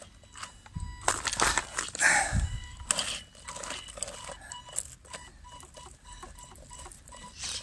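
WLtoys 12428 RC crawler driving down a stony slope: rocks and gravel clattering and crunching under its tyres, with a louder thump about two seconds in. Short on-and-off whines come through in the second half.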